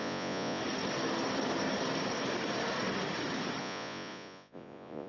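Jet aircraft engines running steadily, a loud rush with a high whine, cut off abruptly about four and a half seconds in, leaving quieter background sound.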